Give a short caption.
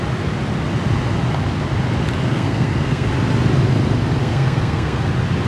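Steady street traffic noise, mostly motorbikes running past, with a constant low rumble.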